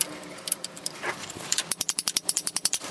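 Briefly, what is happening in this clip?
Ratchet wrench clicking in quick bursts, again and again, as the engine-mount bolts are turned loose.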